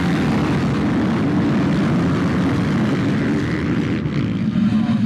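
A large pack of motocross bikes accelerating hard away from the start, many engines revving at high throttle at once in one dense, unbroken drone.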